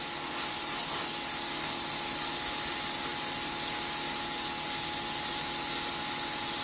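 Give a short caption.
Eastwood Versa Cut 60 plasma cutter cutting through a steel truck frame rail. A steady hum.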